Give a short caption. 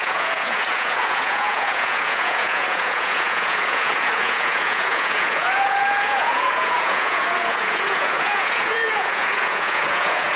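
Theatre audience applauding steadily, with scattered voices calling out over the clapping.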